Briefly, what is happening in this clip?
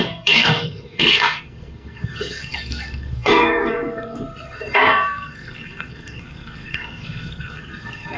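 Metal spatula scraping and striking a large aluminium wok while stir-frying water spinach, many strokes leaving a short metallic ring.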